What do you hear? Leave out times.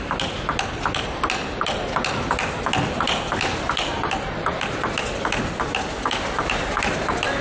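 Table tennis knock-up.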